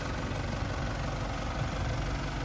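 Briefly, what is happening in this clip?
Nissan Elgrand's ZD30DD 3.0-litre four-cylinder diesel idling steadily, with one sharp click late on.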